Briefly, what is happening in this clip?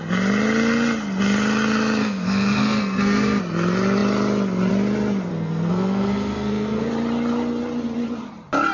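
Pickup truck engine held at high, steady revs through a burnout, tyres spinning against the pavement.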